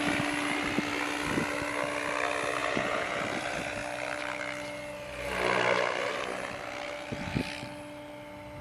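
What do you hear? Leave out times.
Goblin electric RC helicopter flying: the steady whine and buzz of its motor and rotor blades.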